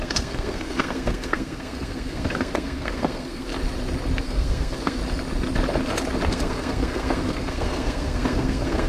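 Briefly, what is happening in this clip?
Mountain bike being ridden along a dirt trail: a steady rumble of wind and tyre noise, with scattered clicks and rattles from the bike.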